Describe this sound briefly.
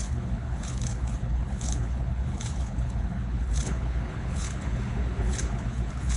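Green onion leaves being cut up.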